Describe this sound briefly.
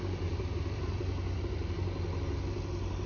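A JCB backhoe loader's diesel engine runs close by as its bucket pushes on the back of a loaded truck stuck in mud.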